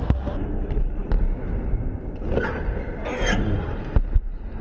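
Basketballs bouncing on a sports hall floor, a few sharp thuds, under muffled rubbing and scraping from the GoPro action camera being handled.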